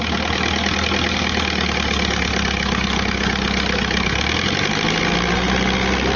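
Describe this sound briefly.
Ford V8-based combination engine of a 1948 Schramm Model 60 crawler compressor running steadily, four of its cylinders firing and four working as the air compressor.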